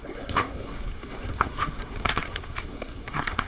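Computer keyboard keys clicking: a few faint, irregular key presses.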